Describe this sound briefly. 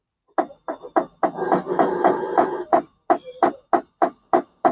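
Plastic HP 728 ink cartridge, a filling syringe in its port, tapped down against a desk during refilling.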